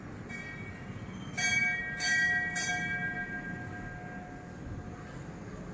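Metal temple bell struck three times, about half a second apart, each strike leaving a clear ringing tone that fades over a couple of seconds; fainter ringing from earlier strikes carries on beneath.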